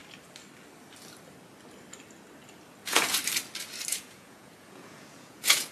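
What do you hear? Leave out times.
Small handling noises from a chocolate egg and its plastic toy capsule.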